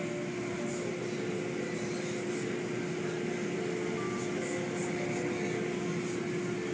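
Automatic car wash heard from inside the car: water spraying and cloth brushes sweeping over the windshield, a steady noise with a constant hum underneath.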